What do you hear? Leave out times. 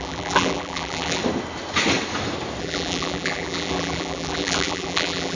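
Bakery production-line machinery running, with many irregular clanks and clicks.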